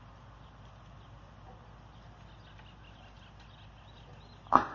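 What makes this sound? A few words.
outdoor ambience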